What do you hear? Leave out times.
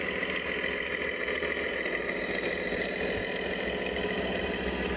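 Steady engine idling sound, running evenly without revving.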